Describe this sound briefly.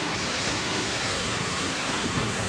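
Waterfall rushing steadily, a constant loud wash of falling water with no break.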